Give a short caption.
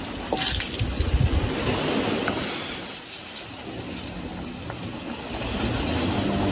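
Battered stingray pieces frying in hot oil in a pot, a steady crackling sizzle, with irregular low rumbles underneath.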